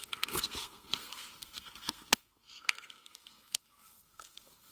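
Handling noise from a handheld camera as it is turned around and carried: scattered clicks and rustles, busiest in the first half, with a few sharper clicks later on.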